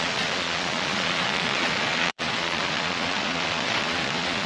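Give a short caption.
Steady rushing of a large river waterfall, the Great Falls of the Androscoggin, running with heavy white water.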